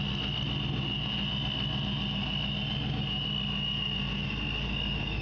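Car engine running steadily at idle, with a high, steady whine above it that sinks slightly in pitch.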